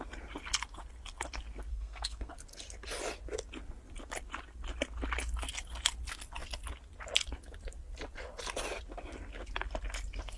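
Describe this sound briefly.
Close-miked eating sounds: noodles slurped up and chewed, with many irregular wet mouth clicks and a few louder, longer slurps in the latter half.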